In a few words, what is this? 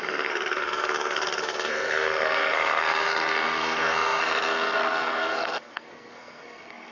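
engine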